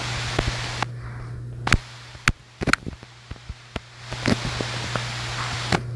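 Sharp taps and clicks on a phone handled while drawing on its touchscreen, picked up by the phone's own microphone, with two stretches of soft hiss and a steady low hum.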